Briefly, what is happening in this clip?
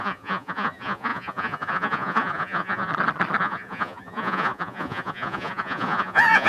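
A flock of ducks quacking continuously in a busy chorus as they walk out of the coop.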